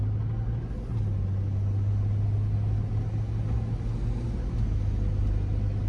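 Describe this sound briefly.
2002 Jeep Grand Cherokee heard from inside the cabin, pulling away and accelerating.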